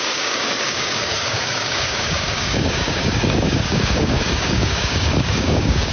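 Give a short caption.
Loud, steady rush of a waterfall close by.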